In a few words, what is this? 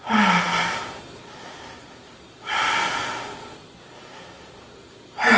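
sighing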